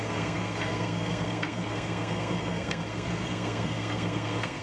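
Countertop blender with a glass jar running steadily, blending raw greens into a smooth green liquid; the motor hum cuts off suddenly near the end.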